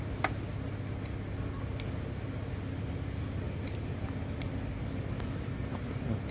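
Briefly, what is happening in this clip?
A steady low background hum with a faint high-pitched whine over it, and scattered light ticks.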